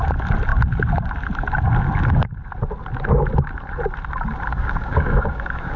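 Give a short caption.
Underwater sound picked up by a submerged action camera.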